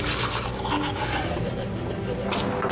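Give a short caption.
Teeth being brushed with a toothbrush: fast, scratchy scrubbing strokes.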